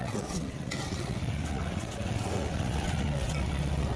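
A metal spoon stirs and scrapes a thick fish-and-egg mixture in an aluminium saucepan, with a sharp clink about a second in. A low engine rumble grows louder from about two seconds in.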